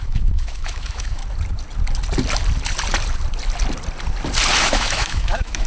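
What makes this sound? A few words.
wind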